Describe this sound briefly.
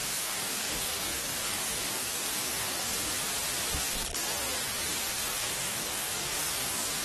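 Loud, steady static hiss on the audio track, strongest in the high frequencies, with a few faint clicks scattered through it.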